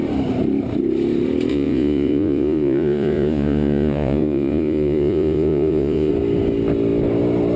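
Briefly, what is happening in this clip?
Small youth ATV engine revving up and down as it is ridden over a dirt trail, its pitch climbing and falling again and again with the throttle.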